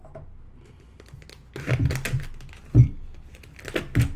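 A cardboard filament box being torn open by hand, with ripping and crinkling that start about two seconds in. A sharp knock about three seconds in is the loudest sound, and a smaller one follows about a second later.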